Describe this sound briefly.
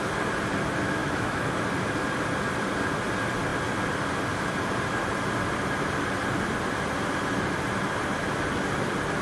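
Several circular weaving looms running at once, a loud, steady mechanical din with a constant high whine running through it.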